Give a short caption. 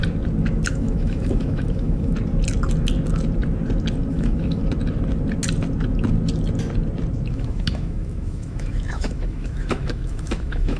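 Close-up mouth sounds of someone chewing soft cheesy noodles topped with crunchy Takis crumbs: quiet, wet chewing with scattered small crunches and clicks throughout.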